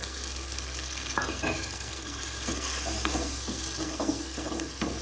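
Tomato-onion masala sizzling in a metal kadai while a wooden spatula stirs and scrapes through it. The stirring strokes come quick and irregular from about one and a half seconds in.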